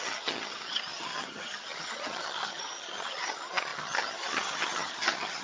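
Radio-controlled model cars racing on an artificial-grass track: a steady noisy mix of motors and tyres, broken by sharp clicks and knocks several times.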